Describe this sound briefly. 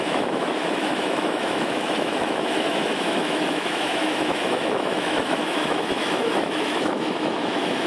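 An engine running steadily close by, a loud even mechanical noise with a faint steady hum under it.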